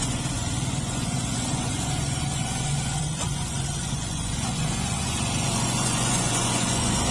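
Motorcycle engine running steadily while riding along a road, with road and wind noise.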